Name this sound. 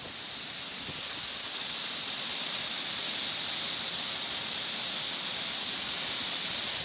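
pouring grain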